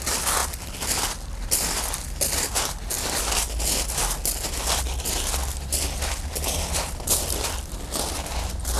Targ Rakowy, Gdańsk, Polska - IKM picnic 2
Dźwięki nagrano podczas pikniku zrealizowanego przez Instytut Kultury Miejskiej.
Nagrania dokonano z wykorzystaniem mikrofonów kontaktowych.